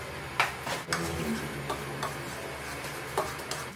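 A few light clicks and knocks from kitchen items being handled, about half a dozen over the few seconds, the sharpest one early on, over a steady low background hum.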